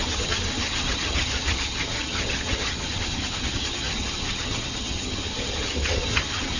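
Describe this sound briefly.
Water running steadily from a shower, a constant spray with no change in level.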